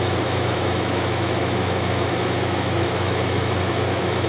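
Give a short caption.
Compressor of a TCL window-type air conditioner running with a steady low hum. It has been started by bypassing its thermostat, the fault that kept it from running.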